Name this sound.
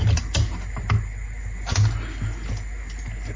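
parts handling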